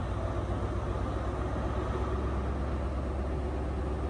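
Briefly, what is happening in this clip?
Class 43 HST diesel power car running with a steady low hum.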